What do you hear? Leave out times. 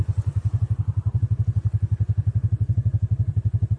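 Hisun Tactic 550 ATV's single-cylinder four-stroke engine running under way.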